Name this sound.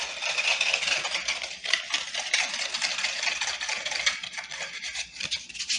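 hand tool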